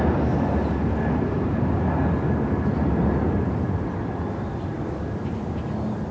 Fordoner Straße, Berlin - small square, passers-by, airplanes. Residing next to an allotment site and next to the green belt which girds the small stream Panke, this place lies in a forgotten corner of Soldiner Kiez. If there weren't airplanes overflying every three minutes and if it were not so strewn with litter, it could even be called peaceful.
[I used the Hi-MD-recorder Sony MZ-NH900 with external microphone Beyerdynamic MCE 82]
Fordoner Straße, Berlin - kleiner Platz, Passanten, Flugzeuge. Zwischen einer Kleingartenanlage und dem Grüngürtel entlang der Panke gelegen bildet dieser Platz einen vergessenen Winkel im Soldiner Kiez. Wären da nicht die Flugzeuge, die alle drei Minuten darüber hinwegziehen, und wäre der Platz nicht ganz so vermüllt, könnte man die Atmosphäre fast als friedlich beschreiben.
[Aufgenommen mit Hi-MD-recorder Sony MZ-NH900 und externem Mikrophon Beyerdynamic MCE 82]
Berlin, Germany, 12 October 2012, 13:30